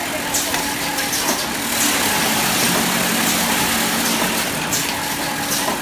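Machinery of an automatic popcorn cup filling and sealing line running: a steady hum under a constant hiss, with short sharp hisses and clicks at irregular moments, and a deeper hum swelling for a couple of seconds mid-way.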